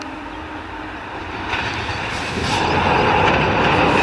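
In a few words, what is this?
train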